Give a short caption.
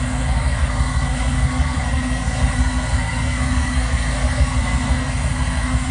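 Crane truck's engine running steadily at idle: a continuous low rumble with a faint steady hum above it.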